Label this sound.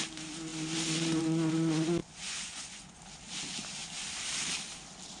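insect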